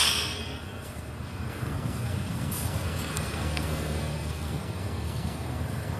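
A steady low rumble, with a brief rustle at the start and a faint click a little before four seconds in.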